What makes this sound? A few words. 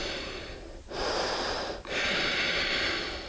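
breathing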